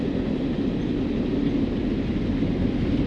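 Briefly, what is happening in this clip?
LMS Princess Coronation Class 4-6-2 steam locomotive 6233 Duchess of Sutherland passing under steam, its exhaust beating in a quick, regular rhythm.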